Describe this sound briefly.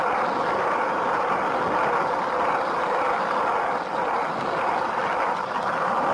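Steady rolling roar of wheels running fast on asphalt as a skateboard rides downhill.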